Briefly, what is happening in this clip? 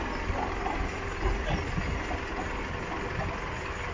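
Class 158 diesel multiple unit approaching at low speed, its diesel engine running steadily, with wind rumbling on the microphone.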